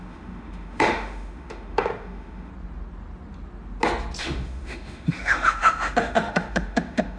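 Wooden knocks and clacks from a Carno wooden cat whack-a-mole box as its pegs are pushed and a toy fish pops up through the holes: single knocks about a second apart, then a quick run of clicks near the end.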